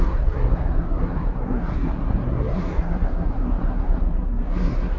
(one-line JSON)
{"title": "Court-St.-Étienne, Belgique - Inside the bridge", "date": "2016-04-08 12:30:00", "description": "Inside a concrete bridge, the sound of the tires scrubing the road. As it's complicate to understand, just know a concrete bridge is empty, and I'm just below the road. In fact, it's here the real sound of the life of a road, from inside.", "latitude": "50.62", "longitude": "4.53", "altitude": "86", "timezone": "Europe/Brussels"}